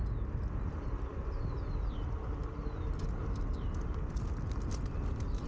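Steady low rumble of a Onewheel Pint rolling along pavement with wind on the microphone, a faint motor whine rising out of it for a couple of seconds near the start. Small birds call repeatedly with short falling chirps, and scattered clicks come in over the second half.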